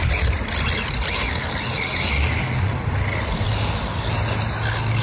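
Brushless-converted Feiyue FY01 two-wheel-drive RC truck running across a grass lawn, heard from a distance as a steady motor sound with a low hum that rises and falls as it drives.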